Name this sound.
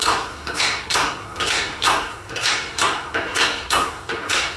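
hydraulic press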